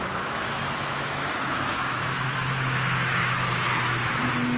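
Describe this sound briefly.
Cars passing at speed one after another, engines held at steady revs.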